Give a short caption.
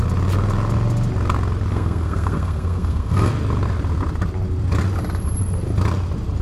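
Harley-Davidson Dyna Clubstyle's air-cooled V-twin running steadily on the road during a ride, with a few brief sharp sounds over the engine.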